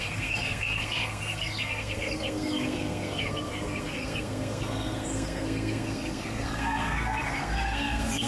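Birds chirping: many short, high, downward-sliding chirps in quick succession, thick in the first half and thinning out later, over a low steady rumble.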